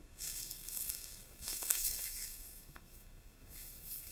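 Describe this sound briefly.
Gloved hands handling Apple AirPods Max headphones. First come about seven sharp clicks.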